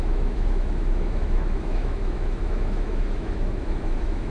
Dongmen - in the MRT Station